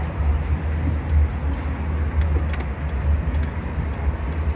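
Wind buffeting a phone microphone in an open-sided aerial tram gondola: a low rumble that rises and falls, with a fainter hiss above it.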